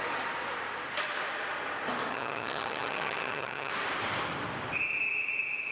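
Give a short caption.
Ice hockey game sounds: pucks and sticks knocking against the boards over a steady rink hubbub.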